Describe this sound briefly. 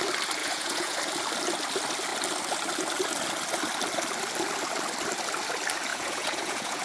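Small forest waterfall.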